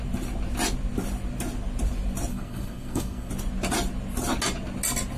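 Slotted steel spoon stirring dry rice flour and powdered sugar in a metal kadai, scraping and clinking against the pan in irregular strokes.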